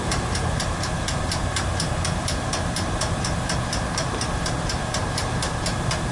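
Mechanical timer ticking quickly and evenly, just over four ticks a second.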